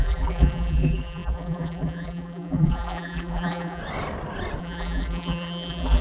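Brushless electric motor of a ZD Racing Rocket DTK16 1/16 RC desert truck whining, its pitch rising and falling repeatedly with the throttle and holding steady near the end. Heavy wind rumble on the microphone underneath.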